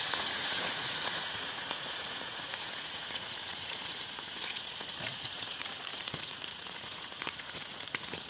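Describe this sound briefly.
Hot fat sizzling and crackling in a small frying pan over an open wood fire.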